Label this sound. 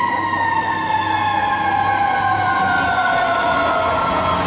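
fire truck siren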